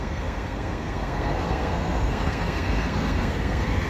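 Covered hopper cars of a freight train rolling past: a steady rumble of steel wheels on rail.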